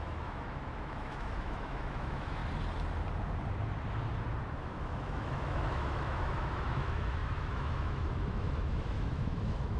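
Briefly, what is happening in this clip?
A Kia Cerato driving on a suburban road, heard from a camera mounted on the car.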